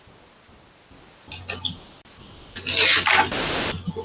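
A couple of faint clicks, then a brief rustle of paper with clicks about three seconds in: a textbook's page being handled and turned.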